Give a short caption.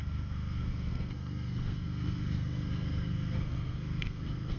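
2013 Harley-Davidson V-Rod Muscle's liquid-cooled V-twin engine running under way at road speed, recorded from the bike. The engine note changes pitch a few times as the ride goes on.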